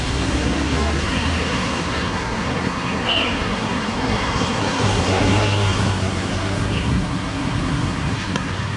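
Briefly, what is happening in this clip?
Street ambience.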